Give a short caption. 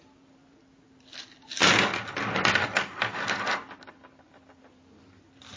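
Handfuls of wooden pencils dropped onto a pile on a tabletop, clattering against one another.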